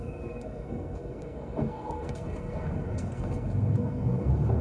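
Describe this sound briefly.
Rattling and clattering of a moving bus's interior over a low engine rumble, with a faint steady tone.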